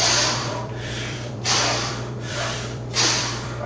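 A man breathing hard and forcefully through squats, a loud rushing breath about every one and a half seconds with quieter breaths between.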